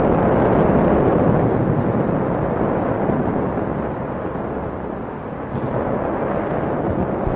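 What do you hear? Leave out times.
Opening of an ambient soundtrack.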